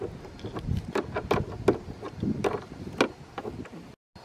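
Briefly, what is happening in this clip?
Irregular metallic clicks and knocks of a socket wrench and latch hardware as the bolts of an aftermarket hood latch are tightened on a Jeep Wrangler JL's hood, with a few low bumps of handling.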